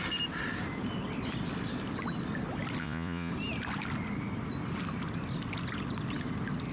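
Gentle water sloshing and lapping at the lake margin as a common carp is held in the shallows for release, with a few faint bird chirps now and then.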